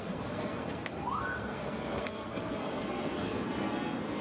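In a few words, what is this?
police siren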